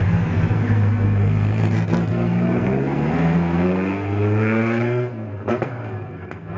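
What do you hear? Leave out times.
Ferrari 750 Monza's three-litre four-cylinder racing engine revving as the car accelerates away, its pitch climbing in repeated rising sweeps.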